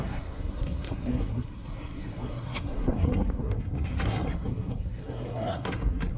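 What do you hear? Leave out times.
Wind on the microphone over a low steady drone from the yacht, with voices in the background.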